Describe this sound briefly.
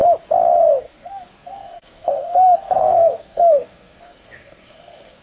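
Spotted dove (tekukur) cooing.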